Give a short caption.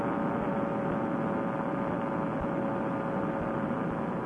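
Paramotor's Vittorazi Moster two-stroke engine and propeller droning steadily in flight, its pitch easing slightly lower. It is heard thin and band-limited through a Bluetooth headset microphone.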